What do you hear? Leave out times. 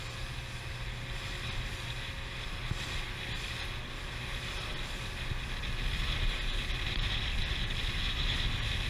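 Motorboat running at speed across open water.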